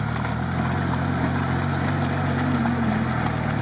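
UAZ off-roader on BTR armoured-carrier tyres, its engine running steadily under load as the truck crawls through deep swamp mud.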